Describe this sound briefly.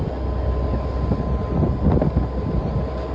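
Fishing boat at sea: steady rumble of the boat and wind.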